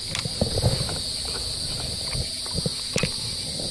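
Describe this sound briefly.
Steady high-pitched chorus of evening insects.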